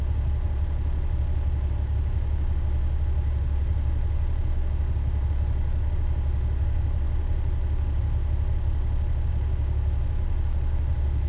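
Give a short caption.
Western Star truck's diesel engine running with a low, steady drone heard from inside the cab.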